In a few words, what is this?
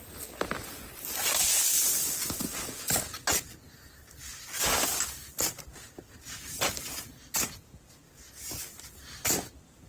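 shovel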